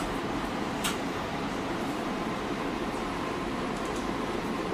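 Steady interior noise of a 115 series electric train car, heaviest in the low range, with two sharp clicks about a second apart near the start.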